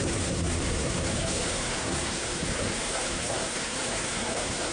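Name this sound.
thunderstorm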